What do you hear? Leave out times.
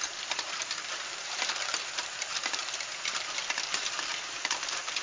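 Lego Great Ball Contraption modules running: many small plastic balls clicking and clattering as they are lifted, dropped and rolled through plastic Lego mechanisms, over a steady whir of Lego motors and gears.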